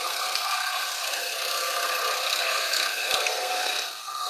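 Carbide woodturning tool cutting the outside of a spinning silver birch bowl on a lathe: a steady scraping rush of a light finishing cut taking off fine wisps, easing briefly about four seconds in.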